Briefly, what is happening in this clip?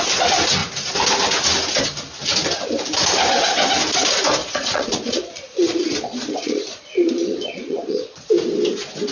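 Irani tumbler pigeons cooing over and over in short, low phrases, with several loud bursts of wing flapping.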